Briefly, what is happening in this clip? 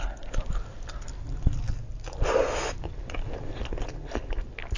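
A person chewing and biting sopes (fried masa cakes with toppings) close to the microphone: many small mouth clicks and chewing noises throughout.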